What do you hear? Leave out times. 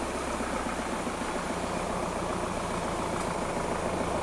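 Mahindra Thar's engine running at low speed as the 4x4 crawls closer over a rocky dirt track, growing steadily louder as it nears.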